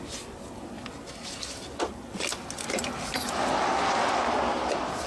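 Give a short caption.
Spark plug wire boots being pulled off a 4.6L V8's spark plugs by hand.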